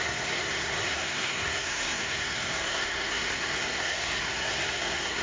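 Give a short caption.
Corded reciprocating saw cutting a round hole through asphalt roof shingles and the wooden decking beneath.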